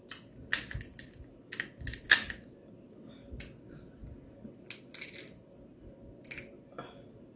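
Crab leg shell cracking and snapping in the fingers as the meat is picked out: a string of sharp crackles, the loudest a little over two seconds in.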